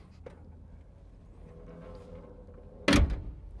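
A car door shutting with one heavy thunk about three seconds in, after a few seconds of faint background hum.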